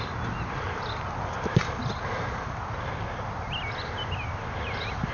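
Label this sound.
football kick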